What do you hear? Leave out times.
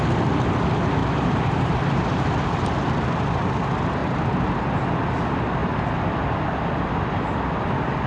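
Radial engine of a North American T-6 Texan trainer running at taxi power, a steady rumble that slowly fades as the aircraft taxis away.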